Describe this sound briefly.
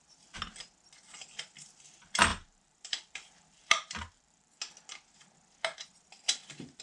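Irregular metallic clinks and clicks of a hand wrench being worked, without a ratchet, on the bolt that holds the gearbox to a Dnepr MT-11 motorcycle engine.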